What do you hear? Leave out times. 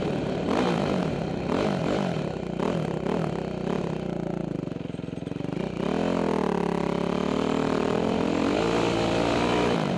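Single-cylinder four-stroke engine of a 2006 Yamaha YZ450F dirt bike running hard under load through sand. Later the throttle is rolled on and off, so the engine note rises and falls in repeated swells.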